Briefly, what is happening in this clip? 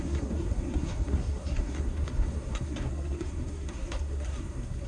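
Riding noise from a bicycle on a paved path: a steady low rumble of tyres on pavement and wind on the handlebar-mounted camera's microphone, with faint ticking.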